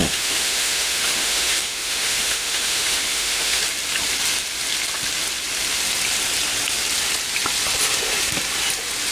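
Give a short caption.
Cabbage and onions frying in bacon grease in a pan, a steady sizzle.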